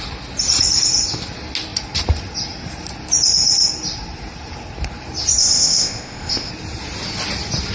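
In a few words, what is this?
bird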